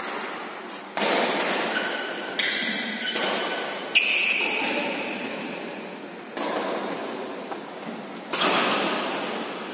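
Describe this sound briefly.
Badminton rackets striking a shuttlecock in a doubles rally: about seven sharp hits at irregular intervals, each ringing out with a long echo in the large hall.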